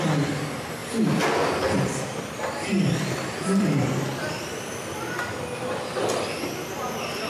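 Several electric radio-controlled touring cars racing, their motors whining and sliding up and down in pitch as they speed up and brake, overlapping one another. A sharp knock comes about a second in.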